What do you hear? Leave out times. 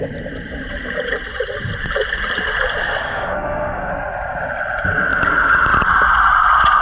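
Water noise heard underwater.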